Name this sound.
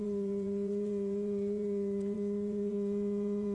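ship horn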